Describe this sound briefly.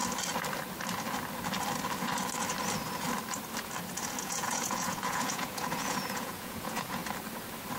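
Dwarf hamster eating seed mix.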